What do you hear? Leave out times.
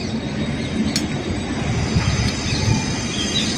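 Steady rumbling background noise with a faint high whine, over which small tangra catfish are cut on a boti blade: a few sharp clicks of the blade and light rustles of a plastic bag.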